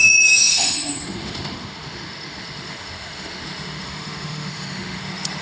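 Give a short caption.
Side-loading garbage truck.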